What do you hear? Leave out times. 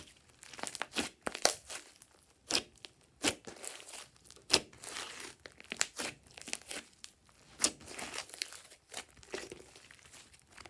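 Hands squishing, folding and pressing glossy slime, giving off irregular sticky clicks and crackles as the slime is squeezed and pulled.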